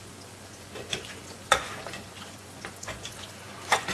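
Spoon stirring dark chocolate melting in a metal bowl over a pot of hot water, with a few sharp clinks of the spoon against the metal, the loudest near the middle, over a faint steady hiss.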